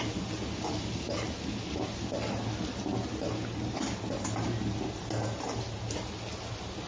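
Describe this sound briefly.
Metal slotted spoon stirring peas, onions and spices in a metal pan, scraping and clacking against the pan now and then, over a steady sizzle of frying.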